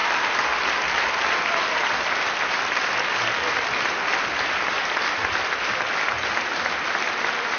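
Audience applauding steadily: dense clapping with no let-up.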